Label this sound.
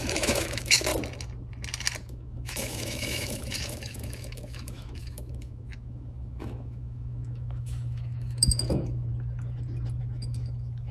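dog kibble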